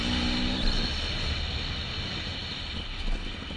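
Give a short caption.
Dirt bike engine ridden along a trail.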